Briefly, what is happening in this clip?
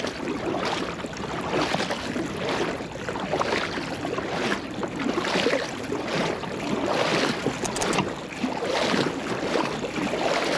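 Seawater splashing and rushing around the bow of a paddled fishing kayak and the fish-finder transducer mounted there.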